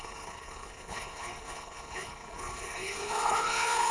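Small nitro engine of a radio-controlled monster truck: several quick throttle blips, then one long rise in pitch as it accelerates, cutting off suddenly near the end.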